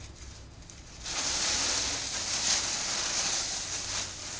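Plastic tablecloth rustling and crinkling as it is lifted and folded, starting about a second in.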